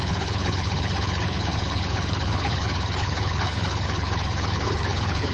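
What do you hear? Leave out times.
Farm tractor's diesel engine running under load as it tries to pull a loaded truck out of the mud.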